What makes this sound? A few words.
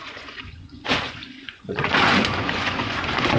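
knock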